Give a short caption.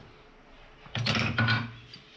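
Workshop handling noise: several short knocks and clatters.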